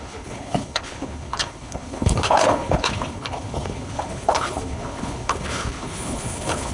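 Handling noises from fitting an A/C compressor onto its engine bracket: irregular metal clicks and knocks, with the loudest clunk about two seconds in.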